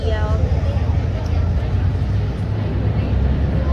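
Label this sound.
bus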